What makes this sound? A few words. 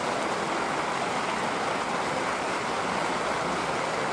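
applause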